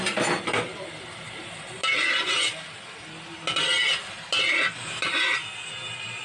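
Metal ladle scraping and clanking against the inside of an empty metal wok as the wok heats, in a series of about six short strokes.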